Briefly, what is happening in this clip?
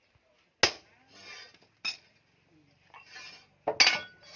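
Hand hammer striking a steel chainsaw bar laid on a steel post anvil.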